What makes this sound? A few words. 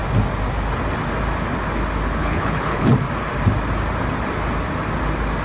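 windshield wiper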